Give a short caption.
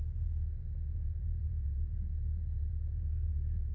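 Piper Warrior's four-cylinder piston engine and propeller droning steadily, heard inside the cockpit.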